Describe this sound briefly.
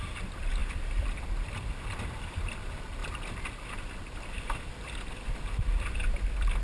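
A small sailboat under way: wind buffets the microphone and water washes along the hull.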